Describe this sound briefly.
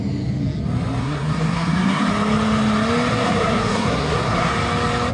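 Off-road buggy's engine revving hard under load as it climbs out of a deep mud pit.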